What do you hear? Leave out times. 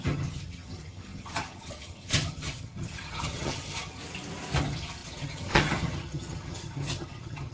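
Water running from a kitchen sink tap while things are washed, with a few sharp clinks and knocks of dishes or glass.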